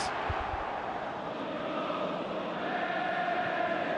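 Football stadium crowd noise, with fans singing a sustained chant that rises out of the din in the second half.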